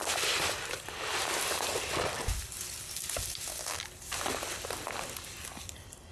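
Footsteps and rustling in grass and ferns as a backpack is taken off and a tripod is handled, with scattered small clicks from the gear.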